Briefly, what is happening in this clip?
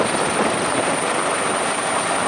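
Helicopter noise heard from on board: a loud, steady rush of turbine and rotor with a thin, steady high whine on top.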